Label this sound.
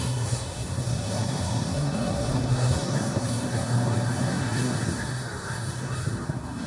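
chalkboard eraser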